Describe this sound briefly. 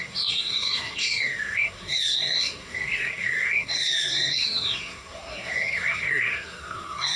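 Chorus of several birds chirping and whistling, their calls overlapping without a break, with a lower, short falling call now and then.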